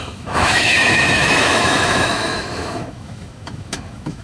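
A long, heavy breathy exhale of about two and a half seconds, starting sharply about half a second in and fading out, followed near the end by three light clicks.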